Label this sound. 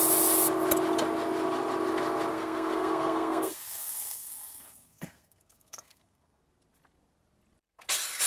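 angle grinder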